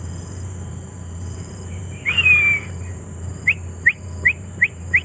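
A bird calling: one longer whistled note that falls slightly, then five short, sharp rising notes in quick succession, a little over two a second.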